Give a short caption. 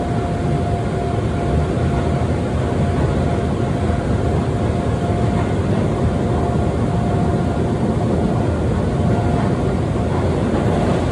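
Seoul Subway Line 2 train running at speed, heard from inside the car.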